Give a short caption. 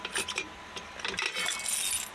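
Steel wheel-clamp tire locks being fitted onto trailer tyres: the clamp arms clank and rattle, and a key jingles and clicks in the lock. A series of short metallic clicks and clinks with a few brief rings.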